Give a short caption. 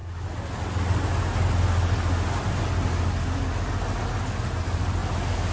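A motor boat's engine running steadily under way, a constant low drone with wind and water rushing past.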